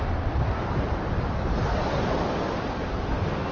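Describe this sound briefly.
Small surf breaking and washing up on a sandy shore.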